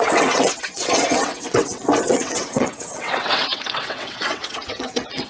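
Plastic packaging rustling and crinkling as it is handled, with a few sharp clicks about two to three seconds in.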